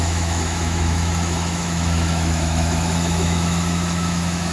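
Large diesel engine running steadily at an even speed, a low drone with no revving.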